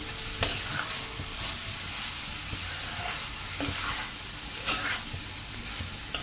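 A metal spoon stirring diced bottle gourd and grated coconut in a nonstick frying pan over a low gas flame, with a soft steady sizzle and a few sharp clicks of the spoon against the pan.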